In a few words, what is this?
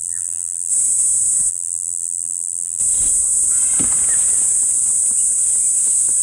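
insects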